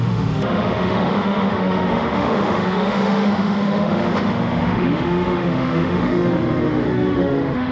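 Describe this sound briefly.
Several old banger racing cars' engines running and revving hard as they race around a shale oval, pitch rising and falling with the throttle.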